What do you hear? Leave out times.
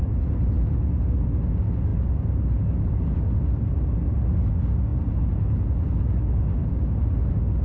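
Steady low rumble of a commuter train running on the track, heard from inside the passenger carriage.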